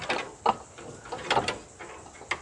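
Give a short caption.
Light, irregular clicks and taps as a plastic engine cooling fan is seated on its hub by hand and its mounting nuts are started.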